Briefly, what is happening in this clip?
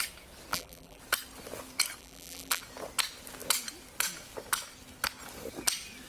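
Garden hoe chopping into stony soil.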